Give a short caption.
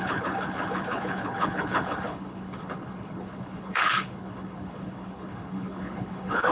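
Baby Lock Jubilant computerized sewing machine stitching in several runs.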